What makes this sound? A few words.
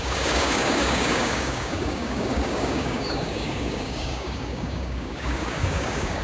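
waves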